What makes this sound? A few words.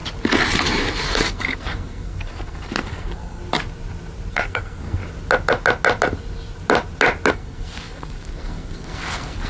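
kitchen utensils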